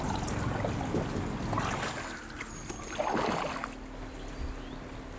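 Canoe paddles dipping and splashing in calm river water, with one brief louder burst a little past halfway, then quieter running water.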